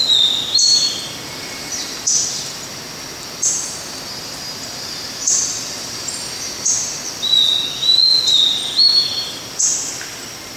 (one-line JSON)
{"title": "bird's soundscape and wind noise in trees, São Sebastião da Grama - SP, Brasil - bird's soundscape and wind noise in trees", "date": "2022-04-09 10:32:00", "description": "This soundscape archive is supported by Projeto Café Gato-Mourisco – an eco-activism project host by Associação Embaúba and sponsors by our coffee brand that’s goals offer free biodiversity audiovisual content.", "latitude": "-21.74", "longitude": "-46.69", "altitude": "1239", "timezone": "America/Sao_Paulo"}